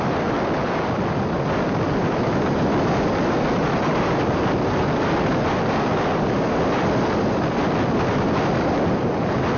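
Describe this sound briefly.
Steady rushing noise from the onboard audio of an EasyStar FPV plane gliding with its motor off.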